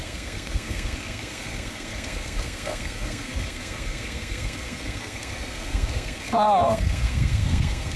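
Uneven low rumble of outdoor background noise, with one short falling voice sound about two-thirds of the way through.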